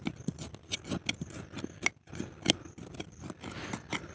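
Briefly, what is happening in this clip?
Small pointed metal hand trowel digging and scraping into stony soil: a rapid, irregular run of scrapes and clicks as the blade strikes earth and small stones.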